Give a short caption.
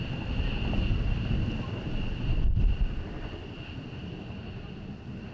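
Steady high whine of jet engines idling or taxiing, over a heavy rumble of wind on the microphone.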